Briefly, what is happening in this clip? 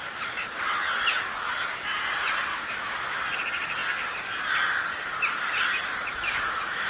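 A flock of birds calling over one another without pause, many short repeated calls overlapping into a continuous chorus.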